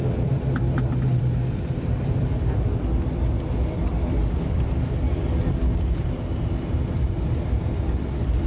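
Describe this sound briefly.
Cabin noise of an ATR 72-600's Pratt & Whitney PW127 turboprops running at low power while taxiing.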